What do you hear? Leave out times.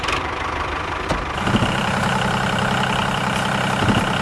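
Tractor engine sound running steadily.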